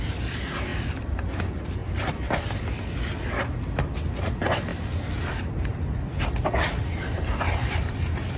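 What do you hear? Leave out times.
Bondo body filler being mixed with its hardener on a sheet of cardboard.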